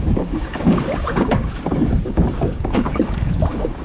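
Wind buffeting the microphone, with choppy sea water splashing and slapping irregularly against a plastic fishing kayak's hull.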